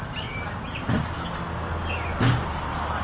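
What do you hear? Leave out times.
Trampoline mat taking a person's landings.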